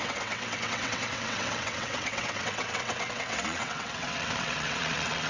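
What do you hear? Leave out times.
1977 Ski-Doo Olympique 340's Rotax two-stroke twin running just after a first start in years.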